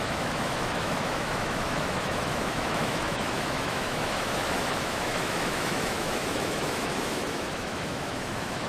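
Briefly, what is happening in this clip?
Ocean surf breaking.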